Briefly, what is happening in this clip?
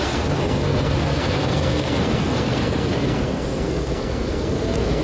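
High-pressure water jets of a PDQ Tandem ProTouch touchless car wash spraying the car, heard from inside the cabin as a steady rushing with a low rumble.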